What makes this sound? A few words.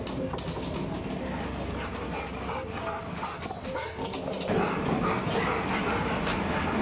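dog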